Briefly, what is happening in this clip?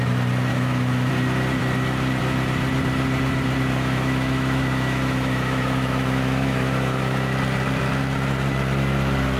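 2009 Kawasaki ZX-6R's 599 cc inline-four, fitted with an aftermarket M4 exhaust, idling steadily.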